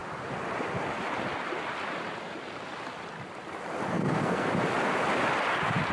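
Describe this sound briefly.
Small waves breaking and washing up the beach.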